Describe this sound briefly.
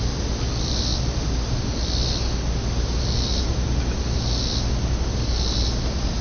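Summer insect chorus: a steady high-pitched buzz.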